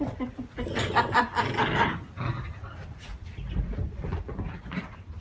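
Pet dogs making short vocal sounds, loudest between about one and two seconds in, over low handling noise from the moving phone.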